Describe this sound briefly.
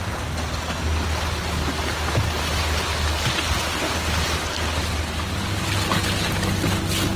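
Outboard engine of a wooden longboat running steadily as a low hum, over the rush of a swollen, fast-flowing river.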